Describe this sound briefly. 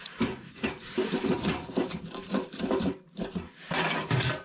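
Split firewood being loaded into a small steel wood stove: a quick, irregular run of wooden knocks and metallic clanks against the firebox.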